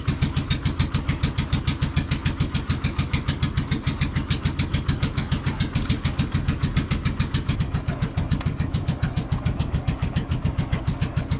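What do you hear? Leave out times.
Outrigger fishing boat's engine running steadily under way, with a fast, even exhaust beat.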